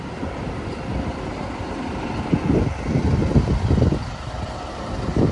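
Highway coach driving slowly past and pulling away, a low engine and tyre rumble that swells louder about two and a half seconds in and again near the end.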